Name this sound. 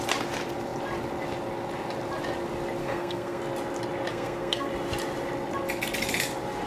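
medical equipment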